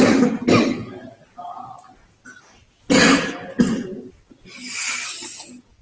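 A person coughing: two double coughs about three seconds apart, followed by a short breathy sound.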